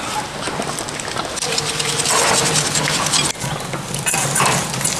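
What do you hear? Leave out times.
Scattered light clicks and knocks.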